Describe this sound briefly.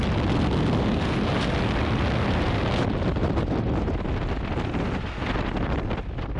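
Freefall airstream rushing over the jumper's microphone: a steady, loud wind buffeting.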